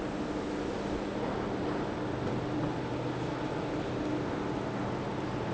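Steady ambience of a large railway station concourse: an even hum and rush with a few faint held tones, with no distinct events.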